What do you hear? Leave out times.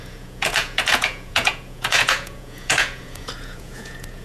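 Keys clicking on a Tandy Color Computer 3 keyboard as a load command is typed, in short runs of keystrokes.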